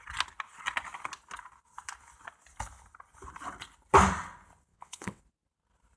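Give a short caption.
Rustling and crinkling of jacket fabric rubbing against a handheld phone's microphone as the phone is moved about.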